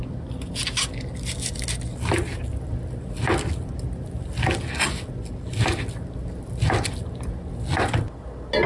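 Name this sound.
knife chopping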